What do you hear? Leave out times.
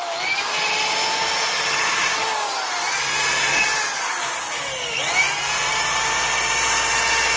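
DeWalt drill with a wheel attachment spinning against a rusty steel axe head, scrubbing off surface rust.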